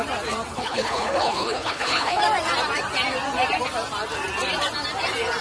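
Many people talking at once: a steady crowd chatter of overlapping voices.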